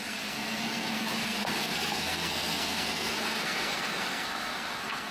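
Mercedes-Benz S500L W140's V8 running as the car drives slowly past. Engine hum and tyre noise swell to a peak about two to three seconds in. The low engine note drops away soon after and the noise fades as the car moves off.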